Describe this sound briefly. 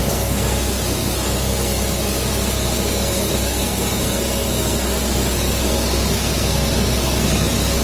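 Grawostar CNC Master machining centre running steadily, with a low hum and a constant thin high whine.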